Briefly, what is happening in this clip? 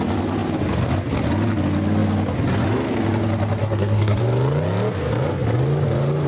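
Chevrolet big-block V8 of a rock bouncer buggy running hard under load on a rocky hill climb.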